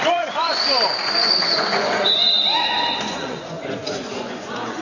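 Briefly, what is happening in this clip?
Volleyball match in an echoing gym: players and spectators shouting and cheering over the thuds of the ball being hit and bouncing.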